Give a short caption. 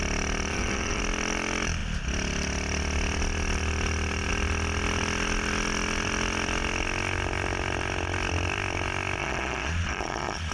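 Honda 185 grass kart's single-cylinder four-stroke engine running hard under throttle.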